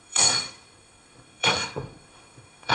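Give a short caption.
A wire whisk beating eggs in a mixing bowl for crêpe batter.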